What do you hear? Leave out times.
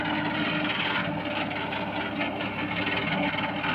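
Mahindra OJA compact tractor's diesel engine running steadily under load, driving a tractor-mounted CEL MAK mower through tall grass. The mower's cutting and rattle make a continuous noisy whir over the engine note.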